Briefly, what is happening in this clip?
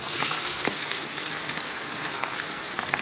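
Raw minced-meat meatballs frying in hot oil in a kazan, with a steady loud sizzle. The sizzle flares up each time another meatball is lowered into the oil.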